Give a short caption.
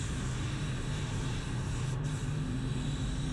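Automotive paint spray gun hissing steadily as base coat is sprayed.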